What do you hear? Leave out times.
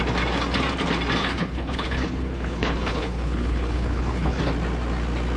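Yanmar ViO80 mini excavator's diesel engine running steadily under load, with the clatter and scrape of its bucket digging and dumping dirt and stones.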